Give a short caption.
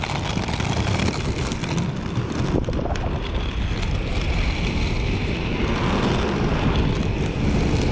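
Inline skate wheels rolling over rough asphalt, with wind buffeting the microphone.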